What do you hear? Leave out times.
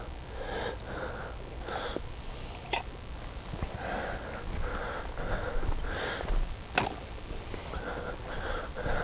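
A person moving about close to a clip-on microphone: breathing and rustling come and go.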